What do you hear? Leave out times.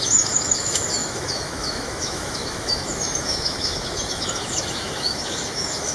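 Several kinds of wild birds singing and calling at once: a dense run of short high chirps and whistles over a steady outdoor hiss.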